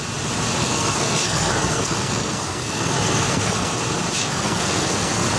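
2001 Ford Expedition's V8 engine under light throttle, sputtering as if it wants to cut off. Fuel pressure sags under throttle from about 23 psi, against a spec of 30 to 40, which the owner puts down to a failing fuel pump.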